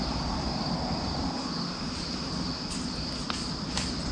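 Steady high-pitched chirring of insects, with a few faint ticks in the last second and a half.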